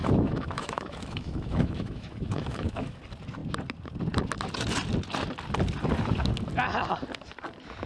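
YT Industries Capra AL Comp mountain bike rolling slowly over loose rock and stones: tyres crunching, with many clicks and knocks as the bike clatters over the rubble. Wind rumbles on the microphone throughout.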